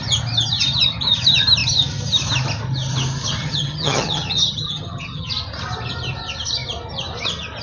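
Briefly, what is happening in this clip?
Young chicks peeping without a break: many short, high calls in quick succession.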